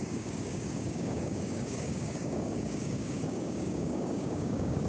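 Small sea waves breaking and washing up onto a sandy beach, with wind buffeting the microphone in a steady, loud rumble.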